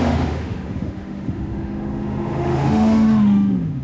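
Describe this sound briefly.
Road vehicles passing close by one after another.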